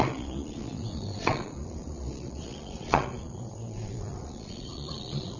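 Three sharp, separate knocks a second or more apart, a cleaver striking a wooden chopping board while mincing meat for larb. A steady high cricket trill runs underneath.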